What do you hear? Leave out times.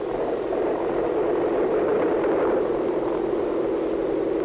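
Ford Trimotor's radial piston engine running with its propeller turning: a loud, steady, rough engine noise.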